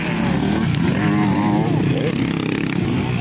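Motocross dirt bike engines running as the bikes ride through a dirt corner, their pitch shifting with the throttle. A voice calls out over them about a second in.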